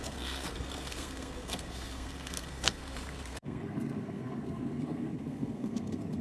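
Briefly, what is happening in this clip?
Hands working slime.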